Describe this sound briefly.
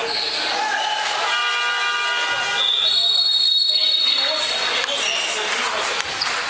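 Table tennis balls clicking off rubber paddles and the table in rallies, over steady background chatter of voices in a large hall.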